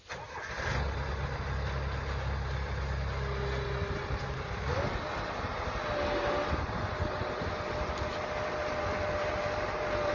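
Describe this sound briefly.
John Deere 6600 self-propelled sprayer's engine running steadily.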